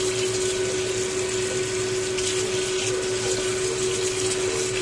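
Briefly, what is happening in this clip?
Tap water running into a plastic basin of mushrooms and vegetables while a hand swirls and rinses them, over a steady hum.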